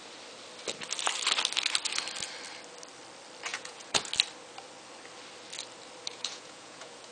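Small poodle pawing and mouthing a dog keychain: a crinkling rustle for a couple of seconds from about half a second in, then a few sharp clicks of the keychain's metal ring around the middle, and lighter ticks later.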